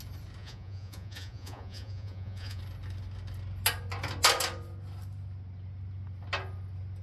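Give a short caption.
A 9/16 ratcheting wrench clicking in runs as it loosens the seat mounting bolts under a garden tractor seat.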